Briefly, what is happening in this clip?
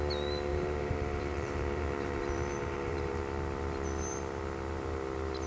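Sentry 10V outdoor warning siren sounding a steady, chord-like tone that slowly drops in pitch and fades. It is a worn, 'sick' unit that has seen better days but is still punchy. Birds chirp over it.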